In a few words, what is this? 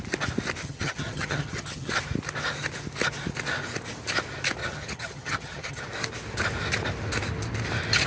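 footsteps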